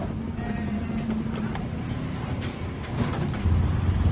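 A motor vehicle engine running steadily nearby, with street traffic noise and a few light clicks; the low rumble grows louder near the end.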